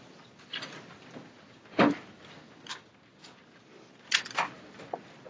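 Folding lectern stand being carried and set down on the floor: a few scattered knocks and clatters, the loudest about two seconds in.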